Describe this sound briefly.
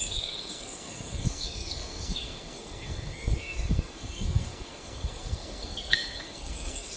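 Black woodpecker calling.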